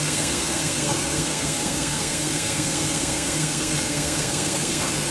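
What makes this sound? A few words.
steam locomotive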